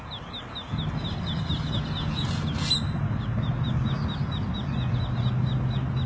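Ducklings peeping: a steady run of short, high, falling peeps, several a second. About half a second in, a low steady rumble starts under them.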